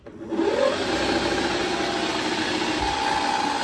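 Hangkai 48V 1200 W electric outboard motor spinning up with a short rising whine, then running at a steady speed with a whirring hum. It runs on a 52 V battery, with motor and controller still working after the controller overheated on 72 V.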